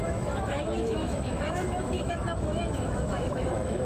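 Voices talking over a steady low rumble of airport terminal background noise.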